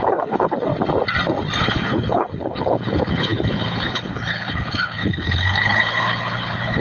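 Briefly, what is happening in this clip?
Small crawler bulldozer's engine running steadily under load, with a dense clatter over the engine note as it pushes loose soil.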